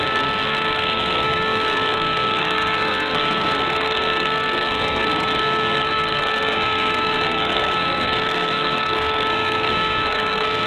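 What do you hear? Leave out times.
Electric motor and propeller of a Dynam Hawk Sky RC plane running at steady cruise throttle: a steady hum of a few tones over a hiss, heard through the FPV video link's audio.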